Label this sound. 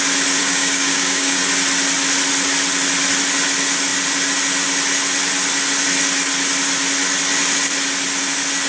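mixer grinder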